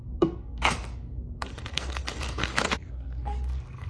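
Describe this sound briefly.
Pumped breast milk dripping from a breast-pump cup into a small glass jar.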